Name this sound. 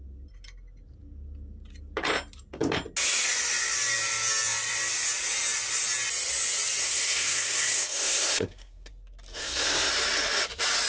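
power tool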